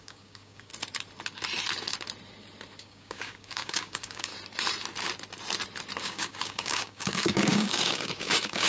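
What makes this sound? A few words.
plastic bag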